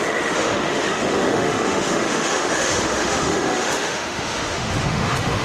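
Jet engines of a Batik Air Airbus A320 airliner on short final, flaring just above the runway to land: a loud, steady jet rumble with a thin whine over it early on, easing slightly about four and a half seconds in.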